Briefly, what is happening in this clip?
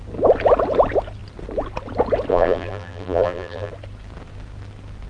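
Underwater bubbling from a diver's breathing.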